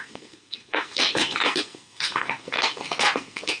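Rustling and crinkling as cross-stitch projects are handled and sorted in a basket: an irregular run of short crackles and light clicks.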